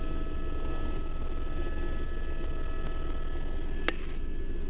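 Helicopter turbine and rotor noise heard from inside the cabin: a loud, steady rumble with steady whining tones over it. A single sharp click sounds about four seconds in.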